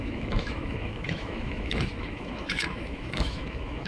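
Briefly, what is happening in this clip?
Bicycle ridden over a rough concrete road: a steady low rumble from the tyres, with irregular clicks and rattles from the bike and its handlebar-mounted handheld radio.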